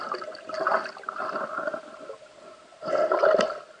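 Underwater churning and bubbling as a speared pike thrashes on the speargun shaft, stirring up the bottom. A sharp knock sounds about three and a half seconds in.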